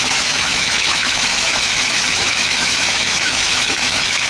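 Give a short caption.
Whole catfish deep-frying in hot oil in a wok, the oil giving a steady sizzle.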